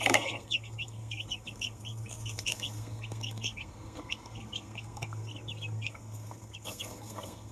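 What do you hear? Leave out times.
Silkie chicks peeping in rapid runs of short high notes as they eat, with a few brief knocks now and then and a low steady hum underneath.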